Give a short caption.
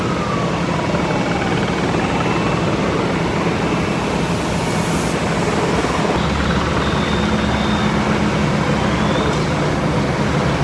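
Emergency-vehicle sirens wailing, rising and falling again and again, over a loud, steady rumble of idling fire-truck engines and street noise.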